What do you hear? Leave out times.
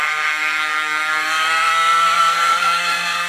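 A 100cc two-stroke racing kart engine heard from on board, running at racing revs.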